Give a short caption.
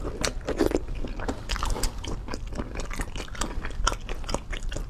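Close-miked eating sounds: dense crunching, biting and chewing with many sharp clicks, as spicy braised sea snails are pulled from their shells by hand and eaten.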